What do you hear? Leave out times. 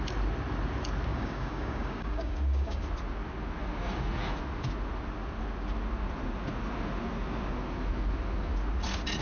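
Scattered light metallic clicks and clinks of small steel parts being handled and fitted onto the governor linkage of an inline diesel injection pump, over a steady low rumble.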